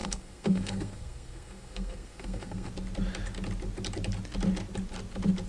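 Typing on a computer keyboard: a run of faint, irregular key clicks as an address is entered, over a low steady hum.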